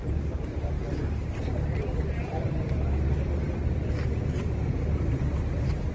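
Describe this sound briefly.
Wind buffeting the phone's microphone: a steady, uneven low rumble, with faint voices of people nearby.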